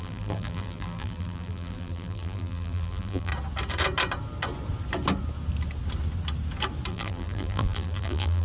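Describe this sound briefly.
Small metal screws and a hex key clinking and rattling against the aluminium frame of a laminate floor cutter as the screws are started by hand.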